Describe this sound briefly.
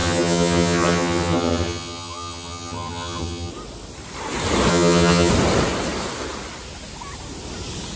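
Sea waves washing onto a beach.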